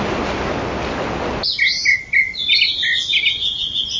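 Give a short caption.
Stream water flowing over rocks, in a series of short clips that cut abruptly from one to the next.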